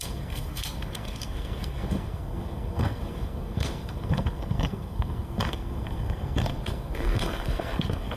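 Canvas swag tent's tension poles being unclipped and taken down: irregular clicks, knocks and creaks of the poles and fittings, some close together, with the canvas sagging near the end.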